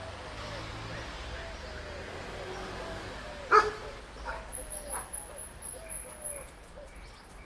Dikkaldırım Mahallesi, Büklüm Cd., Osmangazi/Bursa, Turkey - Watermelon seller
Watermelon seller, dog barking
19 July, 12:26